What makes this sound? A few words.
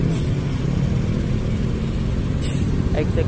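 traffic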